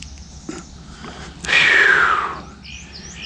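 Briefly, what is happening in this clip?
Small birds calling, a series of short, high chirping notes repeated again and again.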